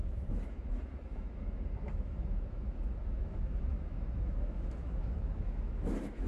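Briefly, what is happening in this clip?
Steady low rumble of a tour bus driving, engine and road noise heard from inside the cabin, with a few brief louder knocks.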